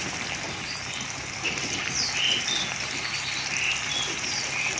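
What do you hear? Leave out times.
Sparrow curry gravy bubbling and simmering in a pan, a steady hiss.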